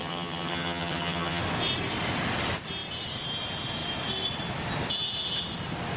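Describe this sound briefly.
Busy street traffic: engines of cars and motorbikes running past close by, with several short horn toots.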